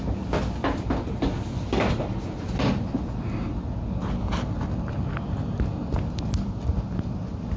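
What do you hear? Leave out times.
A scattering of irregular light clicks and knocks.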